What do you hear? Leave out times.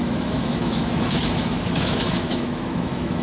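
Scania OmniCity city bus heard from inside the cabin while it drives: a steady low drone from the engine and drivetrain with road noise, and a faint whine that comes and goes. Short rattles and knocks from the body and fittings come a few times.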